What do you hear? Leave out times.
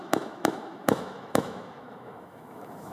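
Daytime signal fireworks bursting overhead.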